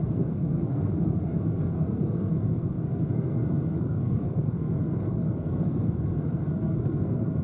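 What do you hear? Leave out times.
Cabin noise of a Boeing 777-300ER's GE90-115B engines at takeoff thrust, heard inside the cabin behind the wing: a loud, steady, deep rumble with faint steady tones above it. It runs through the takeoff roll, liftoff and initial climb.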